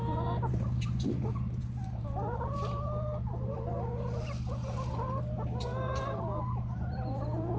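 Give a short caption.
A flock of chickens clucking continuously as they feed.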